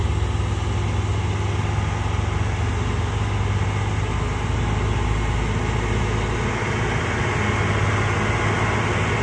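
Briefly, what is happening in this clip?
Diesel dump truck engine working hard on a steep climb close by.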